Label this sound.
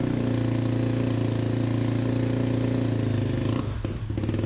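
motorcycle engine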